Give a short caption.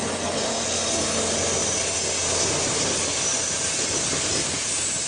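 Passenger train coaches rolling past, their wheels rumbling and hissing on the rails.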